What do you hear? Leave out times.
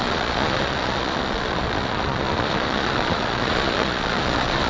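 Steady rush of airflow over the onboard camera's microphone on a 4.5 m Valenta Salto H101 radio-controlled glider in flight. It swells and eases slightly, with no motor heard.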